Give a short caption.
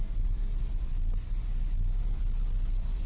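Inside a BMW driven hard at speed: a continuous heavy low rumble of road and wind noise.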